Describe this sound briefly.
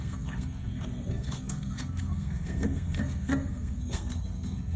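A steady low motor hum, with scattered light clicks throughout.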